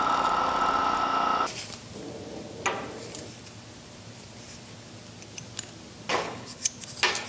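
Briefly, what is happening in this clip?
Vertical milling machine running a 1/4 inch ball nose end mill through a metal bar to cut a groove.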